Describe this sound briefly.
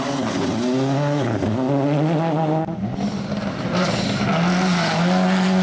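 Rally car engines at full throttle on a dirt stage. A car approaches with its engine revving, dipping in pitch at each lift and gear change. After a break, another car passes close by, its engine note stepping up through the gears, with tyres scrabbling on the loose dirt.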